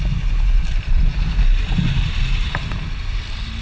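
Motorcycle engine running at low speed, with wind buffeting the helmet-mounted microphone and a single sharp click near the end.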